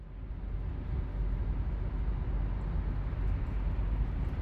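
Camper van on the move: a steady low rumble of road and engine noise, fading in over the first half second.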